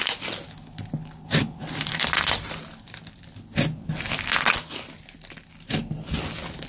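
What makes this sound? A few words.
slime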